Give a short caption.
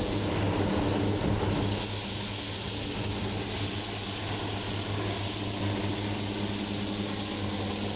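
Single-engine DHC-3 Turbo Otter floatplane's turboprop at takeoff power on its run across the water: a steady, even-pitched drone under a constant hiss.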